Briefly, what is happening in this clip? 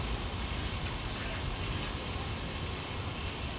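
Steady hiss and hum of a stationary ITX-Maeum electric train standing at a platform with its doors open, with voices faintly mixed in.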